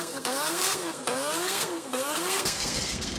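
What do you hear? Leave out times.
Opel Corsa OPC 1.6 turbo four-cylinder under hard acceleration, heard from inside the cabin with its exhaust valve open.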